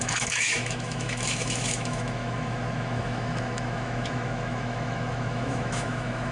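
Clear plastic wrapper of a string cheese stick crinkling as it is torn and peeled off, in bursts over the first two seconds. After that only a steady low hum continues.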